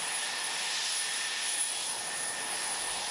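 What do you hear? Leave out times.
F-22 Raptor jet engines running steadily: a constant hiss with high whining tones.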